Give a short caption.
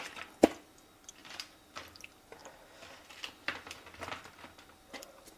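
A person chewing food close to the microphone, quiet, with scattered short clicks at irregular intervals.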